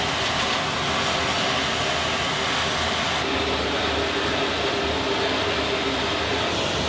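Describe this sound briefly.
Steady, loud machinery drone of aircraft ground-handling on a flight line and inside a C-17 cargo hold, with a held whine in it; its character changes abruptly several times as clips cut.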